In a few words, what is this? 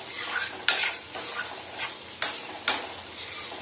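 stirring pan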